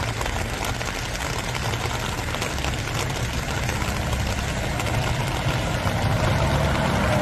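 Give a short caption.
Steady rain falling, an even hiss.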